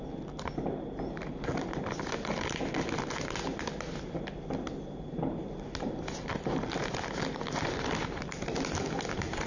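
Crinkly plastic packaging of Loacker ice-cream biscuits being handled and rummaged through. It gives a dense, irregular crackling and rustling, busiest from about one and a half seconds in.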